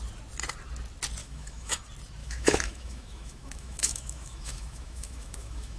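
Scattered small crinkles and clicks of metallised plastic film being peeled and handled from the wound roll of a dismantled film capacitor, with one louder tap a little under two and a half seconds in.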